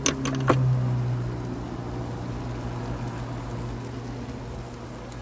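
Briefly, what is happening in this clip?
Curry simmering and sizzling in a frying pan on a portable gas stove, a steady spattering hiss.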